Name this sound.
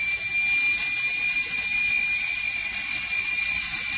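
cicada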